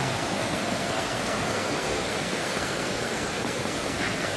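Shallow river rushing steadily over rocks and riffles.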